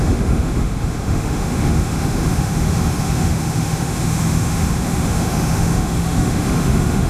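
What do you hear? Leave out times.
2011 Kawasaki Ninja 650 parallel-twin engine running at road speed under a steady rush of wind noise, its pitch drifting gently up and down with the throttle.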